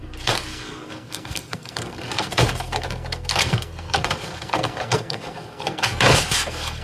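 Doll box being cut open with a craft knife: the thin clear plastic window and packaging crinkle and crackle in a run of scratchy bursts and clicks. The loudest crackles come about two and a half seconds in and again about six seconds in.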